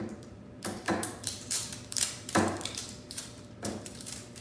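Plastic wrapping of a small LOL Surprise toy ball being handled and peeled open: a string of sharp crackles and taps, about eight over a few seconds.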